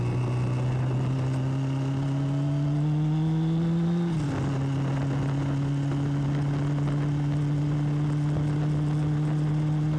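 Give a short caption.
Motorcycle engine running under way.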